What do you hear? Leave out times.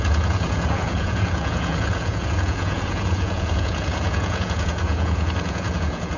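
Supercharged nitromethane V8 engines of two nitro Funny Cars idling at the starting line: a loud, deep, steady rumble that rises and dips a little in level.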